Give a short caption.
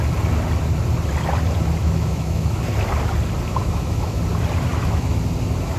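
Boat engine running steadily under way, with wind noise on the microphone.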